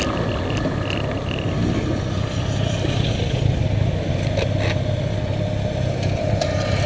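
Motorcycle engines running faintly at a slow crawl, with the revs rising near the end as the bikes pull away.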